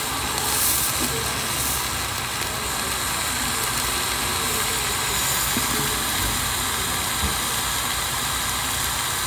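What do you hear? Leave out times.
Small jeweler's torch hissing steadily, its flame heating a joint for hard soldering.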